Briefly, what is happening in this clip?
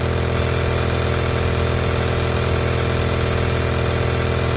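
Home compressor nebulizer running: its small piston air pump gives a steady, unchanging mechanical hum and buzz.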